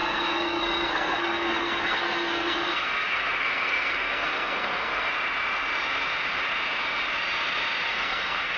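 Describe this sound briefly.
Jet airliner engines, loud and steady, with a roar carrying a high whine on top.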